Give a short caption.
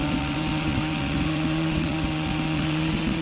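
Suzuki Bandit inline-four motorcycle engine through an aftermarket exhaust. The revs rise and are held steady at about 5000 rpm for a static exhaust-noise test.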